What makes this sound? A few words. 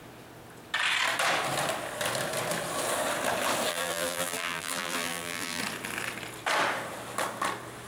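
skateboard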